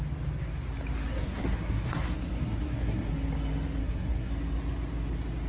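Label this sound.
hum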